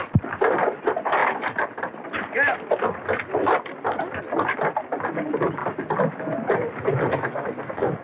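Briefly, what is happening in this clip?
Wagon train on the move.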